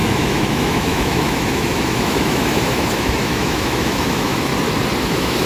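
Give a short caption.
Pacific Ocean surf breaking and washing up the beach, a steady rush of wave noise.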